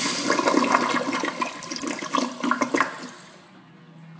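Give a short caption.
Older Eljer Ultra toilet on a flushometer valve flushing.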